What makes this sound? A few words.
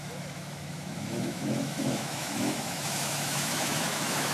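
jeep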